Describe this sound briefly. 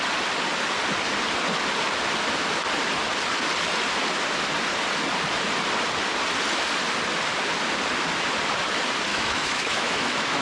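Shallow stream running steadily over rock slabs.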